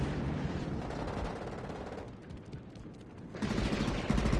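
Rapid automatic gunfire, dense and continuous for about two seconds, then fading. About three and a half seconds in, a louder, deep rumble of an explosion with fire comes in.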